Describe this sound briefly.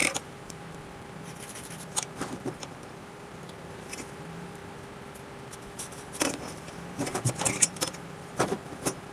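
Steel ruler and square clicking and clinking as they are set down and shifted on a board and workbench, with short pencil strokes scratching along the ruler. The clicks come irregularly throughout, over a faint steady hum.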